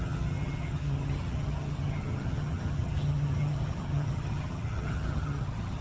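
Steady low background rumble with a faint constant hum, machine-like or wind-like; no distinct sound from the grooming red panda stands out.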